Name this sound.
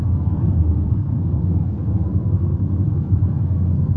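traffic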